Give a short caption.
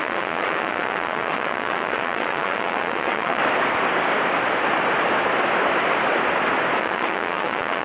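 A small mountain-stream cascade pouring over rocks into a pool: steady rushing water.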